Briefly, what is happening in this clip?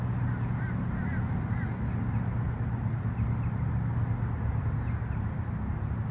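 Outdoor ambience: birds calling over a steady low hum and hiss.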